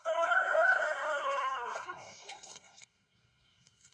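A rooster crowing once: one long call that trails off into falling notes, ending about three seconds in.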